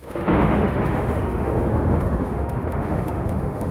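A deep, thunder-like rumble that swells in over the first half second and then holds steady.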